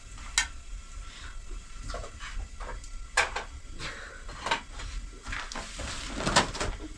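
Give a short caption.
Irregular knocks, clicks and clatter of objects being handled.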